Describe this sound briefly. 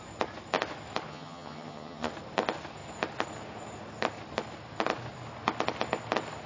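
Aerial firework shells bursting in the distance.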